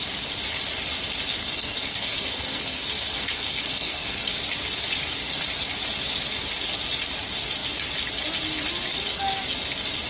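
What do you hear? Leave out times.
Marinated chicken frying in a pan with a steady sizzle.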